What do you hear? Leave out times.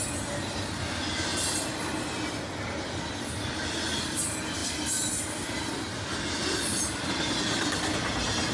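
Double-stack intermodal container train rolling past at speed: a steady heavy rumble of wheels on rail.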